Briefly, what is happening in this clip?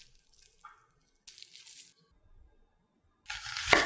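Kitchen knife cutting through vegetables on a wooden cutting board.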